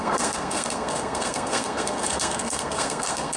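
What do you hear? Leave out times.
Kitchen utensils being handled: a run of light clicks and ticks.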